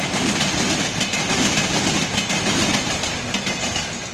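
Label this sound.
passenger train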